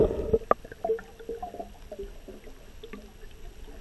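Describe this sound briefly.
Water sloshing and gurgling around an action camera held at the river's surface and dipped under it, with scattered sharp knocks and splashes against the housing.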